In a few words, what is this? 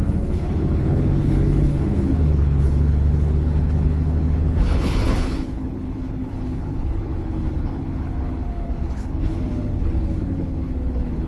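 bus engine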